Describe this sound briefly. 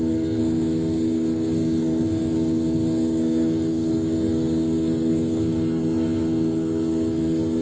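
Airliner cabin noise during the climb after takeoff: the turbofan engines' steady drone, a rushing noise with several steady hum tones, heard from inside the cabin.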